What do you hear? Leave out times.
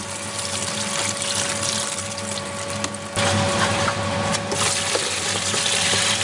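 Liquid pouring and splashing, with abrupt changes a few times where the footage is cut.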